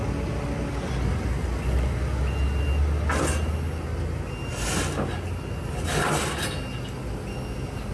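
Heavy diesel vehicle engine running, with three short hisses of compressed air, the last one the loudest, and a few faint short beeps.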